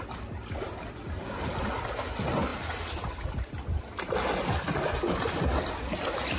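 Water splashing from a swimmer's kicks and arm strokes in a pool, getting louder and choppier from about halfway through as the swimmer comes close.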